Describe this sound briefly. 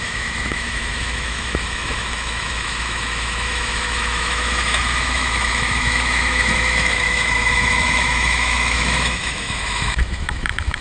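Tracked snow groomer (snowcat) running while it pushes snow with its front blade.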